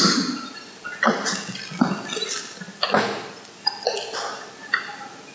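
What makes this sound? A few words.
mouse click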